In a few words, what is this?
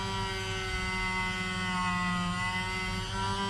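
rotary tool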